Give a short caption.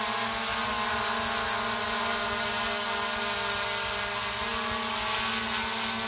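ZLRC SG906 Pro 2 quadcopter's four propellers and motors running with a multi-toned whine whose pitch wavers as the drone manoeuvres.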